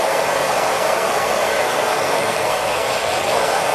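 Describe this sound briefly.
Handheld hair dryer switched on.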